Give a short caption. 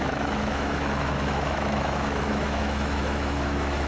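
AgustaWestland AW109 twin-engine helicopter hovering low and settling onto the pad: a loud, steady rotor beat over turbine noise.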